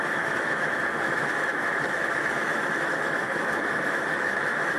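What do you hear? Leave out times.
Large butane gas torch burning at full blast against an apple, a loud, steady rushing roar of the flame that never lets up.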